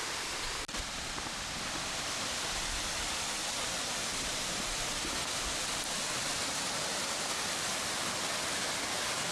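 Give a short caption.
Steady rushing of a mountain stream and waterfall tumbling over rocks.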